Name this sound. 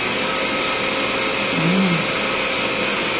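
electric motor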